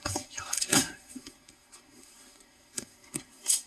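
Knocks and clatter from handling a trading-card box and its contents: a loud knock about a second in, a few smaller ones around it, then three lighter taps near the end.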